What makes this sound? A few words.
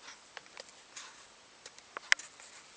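clock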